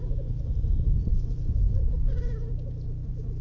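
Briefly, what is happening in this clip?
Male black grouse lekking: a continuous low, bubbling rookooing chorus.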